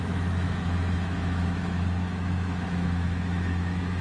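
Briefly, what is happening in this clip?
Kubota tracked rice combine harvester running steadily while it cuts rice, a loud, deep engine drone with the clatter of the cutting and threshing gear.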